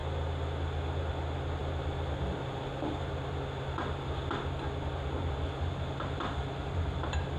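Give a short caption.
Steady low workshop hum with scattered faint clicks.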